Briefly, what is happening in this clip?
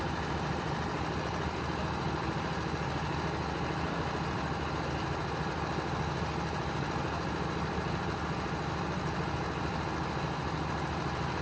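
Steady, unchanging drone of heavy engine machinery from the berthed passenger ship KM Dorolonda, running at idle before departure.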